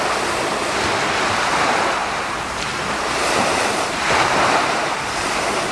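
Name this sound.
sea waves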